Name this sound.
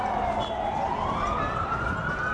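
siren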